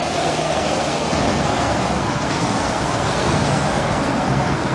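A steady stream of articulated lorries driving past on a dual carriageway: an even rumble of diesel engines and tyre noise.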